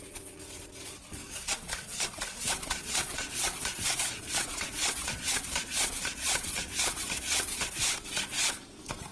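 Peeled green apple being sliced thin on a mandoline slicer under a hand guard: quick, even scraping strokes across the blade, about three a second. They start about one and a half seconds in and stop about a second before the end.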